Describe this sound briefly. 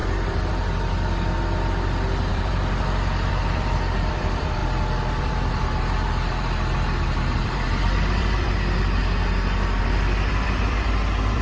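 Turbocharged Cummins QSB5.9 diesel engine of a Tadano GR300XL-1 rough-terrain crane running steadily, a deep even hum with a thin whine above it.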